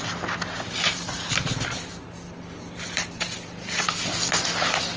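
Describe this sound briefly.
Sheets of paper rustling and crackling as they are handled and a page is moved aside, with a few sharp crinkles.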